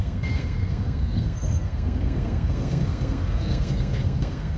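Street traffic: a steady low rumble of passing vehicle engines, with a few short sharp knocks.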